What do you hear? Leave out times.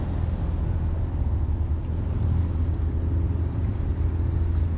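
A steady low engine rumble, unbroken throughout, over a haze of noise.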